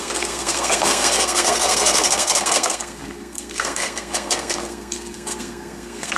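Potting mix pouring from a plastic bag into a plastic plant pot: a dense, grainy rustling hiss for about three seconds, then scattered rustles and crinkles of the bag as it is tipped again and set down.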